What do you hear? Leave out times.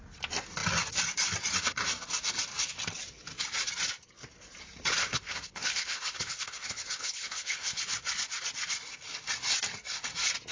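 Coarse P40 sandpaper rubbed rapidly back and forth by hand over the rusty steel flange of an exhaust catalytic converter, cleaning rust off its mating surface. The scratching comes in stretches broken by several short pauses.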